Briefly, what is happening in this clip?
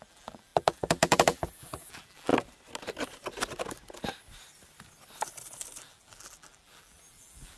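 Hammer driving nails into wooden roof boards in quick bursts of rapid blows, with short pauses between the bursts.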